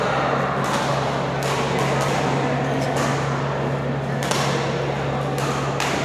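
Badminton rackets smacking shuttlecocks at irregular moments over a steady murmur of voices and a constant low hum.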